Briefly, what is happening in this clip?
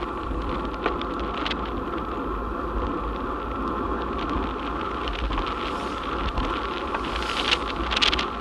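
Wind and road noise from a moving road bicycle, with a steady buzz and a low rumble underneath. A few sharp clicks and rattles break in now and then.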